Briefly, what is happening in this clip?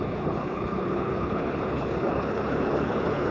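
Steady wind and engine noise of a motorcycle on the move.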